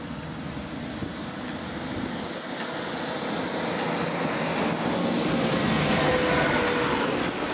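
Airbus A330-300 airliner's twin jet engines on short final approach, a steady roar that grows louder as the aircraft comes in low toward touchdown, peaking near the end, with a faint steady whine in it.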